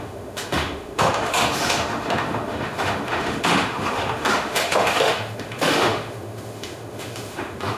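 A die-cutting machine cutting a small cardstock sentiment with a rectangle die: a run of irregular knocks, clacks and scraping as the plates and die are handled and passed through.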